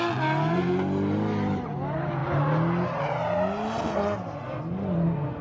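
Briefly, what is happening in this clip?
Two drift cars' engines revving hard, their pitch rising and falling again and again as they slide in tandem, over a hiss of spinning, squealing tyres.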